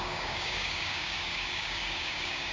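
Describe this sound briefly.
Eurostar high-speed train passing at speed.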